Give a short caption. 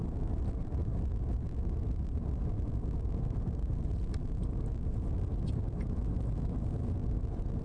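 Steady low road and engine rumble inside a moving vehicle's cabin, running at an even level.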